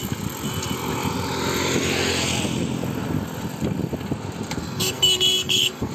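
Motorcycle engine running at riding speed, with wind buffeting the microphone. Near the end a horn gives several short beeps.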